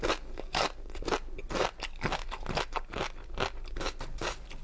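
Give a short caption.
Close-miked crunchy chewing of a mouthful of tobiko (flying fish roe) with a crisp vegetable piece.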